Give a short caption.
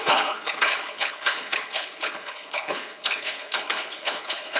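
A 20-ton hydraulic shop press being pumped to drive a splitting blade into a small DC motor armature.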